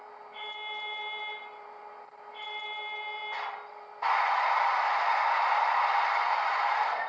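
Sound from an ESU sound decoder in an SD70ACe model diesel locomotive, played through its small speaker. A bell-like alarm tone rings three times, about a second each and two seconds apart. About four seconds in, a loud rushing start-up noise cuts in, then eases to a steadier running sound with a faint rising whine.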